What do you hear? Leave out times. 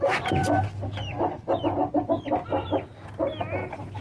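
Backyard chickens clucking.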